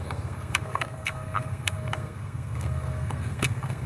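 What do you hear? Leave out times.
Close-up chewing and crunching of raw fruit and leaves.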